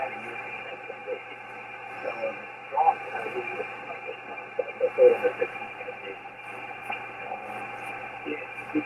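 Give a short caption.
Shortwave single-sideband receiver audio from an Icom IC-7610 on the 17-metre amateur band.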